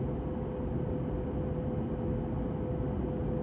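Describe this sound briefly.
Steady in-flight cabin noise of an Airbus A320neo: a constant drone of rushing air and engines with a steady hum-like tone running through it.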